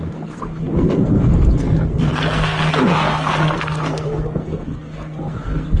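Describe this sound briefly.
Small petrol outboard motor running steadily.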